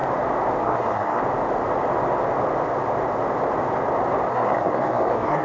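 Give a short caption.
Steady road and tyre noise with engine hum inside a car's cabin while cruising on a motorway, picked up by the windscreen dashcam.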